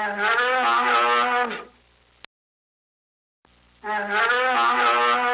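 A hoofed animal's long lowing call, sounding twice, each about a second and a half long and dropping in pitch at the end. The second call is an exact repeat of the first, with dead silence between them.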